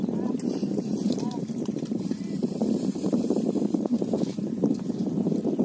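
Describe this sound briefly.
Hands sloshing and splashing through shallow muddy water as a man gropes for fish.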